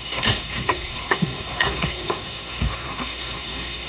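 Wooden spoon stirring and tossing a noodle and vegetable stir-fry in a stainless steel pan, with irregular knocks and scrapes against the pan about two to three times a second, over a light sizzle from the pan.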